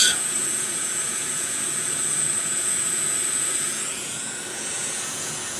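Steady hiss of a hot-air rework station blowing onto a USB-C port's pins to reflow the solder, with a faint high whistle in the airflow that eases slightly near the end.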